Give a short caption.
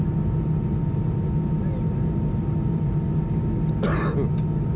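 Airbus A320 cabin noise while taxiing: a steady drone from the jet engines at idle.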